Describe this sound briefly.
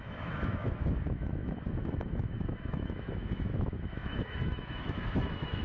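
A Boeing 737-800's CFM56 jet engines roar as the airliner rolls out on the runway after landing, with a high whine that slowly falls in pitch and swells loudest as it passes. Gusty wind buffets the microphone with repeated thumps.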